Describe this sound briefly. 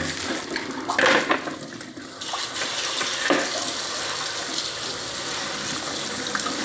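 A kitchen tap running steadily onto leafy greens in a salad spinner, the water splashing as a hand rinses the leaves.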